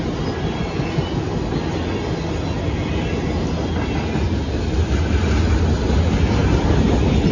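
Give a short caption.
Diesel freight train at a grade crossing.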